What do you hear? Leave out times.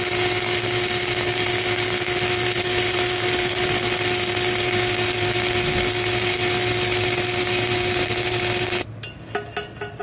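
Flux-cored arc welding: the steady crackling sizzle of the arc laying a fillet weld between a pipe and a plate.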